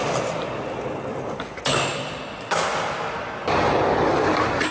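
Skateboard wheels rolling on a concrete garage floor, echoing. Near the middle come two sharp clacks of the board less than a second apart, and then the rolling picks up again.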